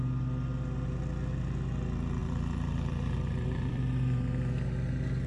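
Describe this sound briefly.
Small gasoline engine of lawn-care equipment running steadily at working speed, its pitch shifting slightly now and then.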